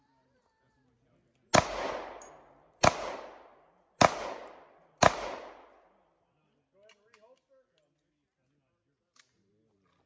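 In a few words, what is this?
pistol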